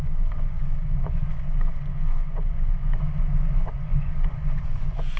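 Vehicle driving over a rough, wet dirt road, heard from inside the cab: a steady low rumble with a light tap about every two-thirds of a second.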